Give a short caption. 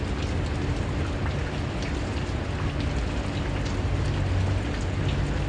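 Steady rain falling, with many separate drops ticking close by and a faint steady hum underneath.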